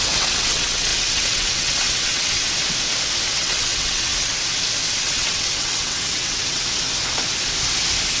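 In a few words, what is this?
frying food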